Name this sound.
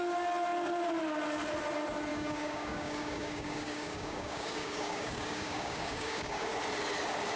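train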